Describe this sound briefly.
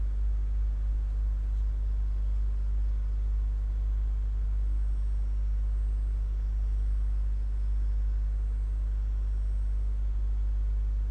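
A steady low hum.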